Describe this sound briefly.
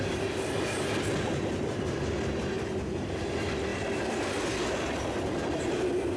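Freight cars of a mixed freight train rolling past close by.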